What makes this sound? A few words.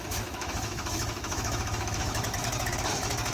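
tractor engine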